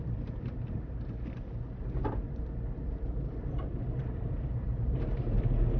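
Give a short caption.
Car cabin noise picked up by a dash camera: a steady low engine and road rumble while driving, with scattered small clicks and knocks.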